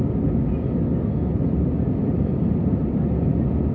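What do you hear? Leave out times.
Steady engine and airflow noise inside the cabin of an Airbus A320 climbing out after take-off: an even, low rumble that does not change.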